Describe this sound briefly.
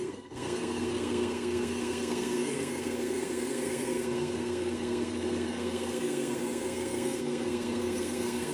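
Work Sharp belt sharpener's motor running steadily while the paper-cutter blade is laid flat on the belt to knock the burr off.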